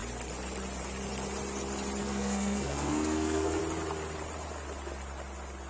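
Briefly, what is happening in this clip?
Engine of an all-terrain vehicle on large low-pressure balloon tyres driving through a waterlogged bog track, with water and mud churning under the wheels.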